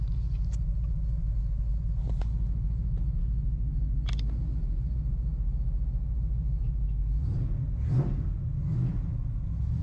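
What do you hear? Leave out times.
Chevrolet square-body truck engine idling steadily after a cold start, a low rumble heard from inside the cab.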